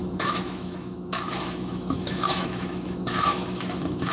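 Spatula scraping and knocking against a stainless steel mixing bowl as sliced apples are tossed with sugar, in strokes about once a second.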